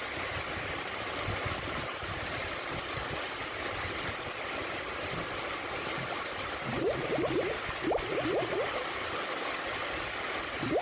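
Small waves washing in over shallow water at the sandy shoreline in a steady rush, with bursts of gurgling and lapping about six and a half seconds in and again near the end.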